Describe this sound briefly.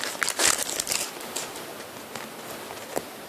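Foil wrapper of a Panini FIFA 365 trading-card packet crinkling as it is handled and opened.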